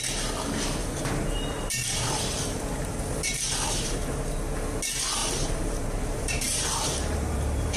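Long metal spatula scraping and clinking against a metal kadai, stirring fried bread pieces in sugar syrup, a stroke about every second and a half.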